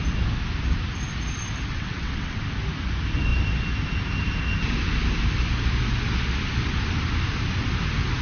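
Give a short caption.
Outdoor city ambience: a steady wash of road traffic noise, with wind rumbling on the camera microphone.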